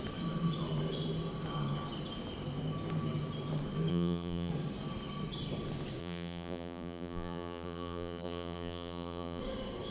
General atmosphere in the museums entrance hall. The anoying squeeky sound is produced by "Checkpoint Charley", an installation by Woody van Amen.
Zoom H2 recorder internal mics.
Deelgemeente Centrum, The Netherlands, 18 March 2012, ~15:00